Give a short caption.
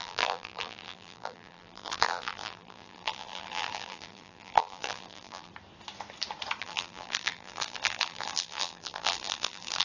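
Plastic wrapping crinkling and tearing by hand, with scattered sharp clicks, as a Zuru Mini Brands blind-ball capsule is unwrapped and opened.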